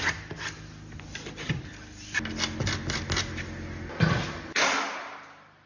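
A wooden trim board being handled against a drywall wall: rubbing and scraping with scattered light taps, then two louder sharp knocks a little after four seconds in and near five seconds in.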